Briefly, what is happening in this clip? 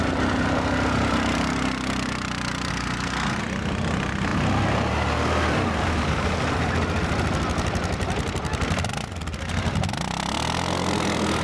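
Quad bike engine running and revving, its pitch rising and falling.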